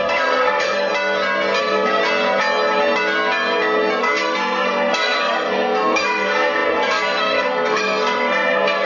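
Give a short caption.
Electrically swung church bells of a five-bell ring in A (La3) swinging together. Their clappers strike in a dense, unbroken peal of overlapping ringing tones.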